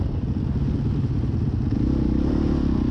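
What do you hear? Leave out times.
KTM dirt bike engine running close to the microphone as the bike rides along.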